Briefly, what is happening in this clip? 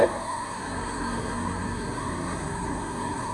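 RIDGID 6-gallon pancake air compressor's oil-free pump motor starting up on its first run and running steadily as it fills the tank, with a few sharp knocks from handling.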